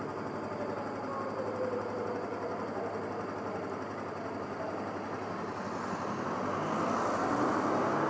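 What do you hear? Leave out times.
Engine idling steadily under road noise.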